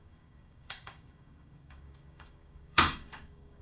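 A few faint clicks, then about three-quarters through one sharp metallic click with a brief ring: the VHS-2 bullpup rifle's trigger breaking and the hammer falling as the trigger is drawn with a trigger pull gauge, dry-fired.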